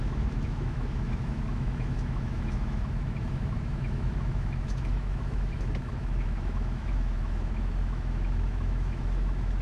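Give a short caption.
Semi truck's engine running steadily on the move, a low continuous drone, with faint, evenly spaced ticking above it.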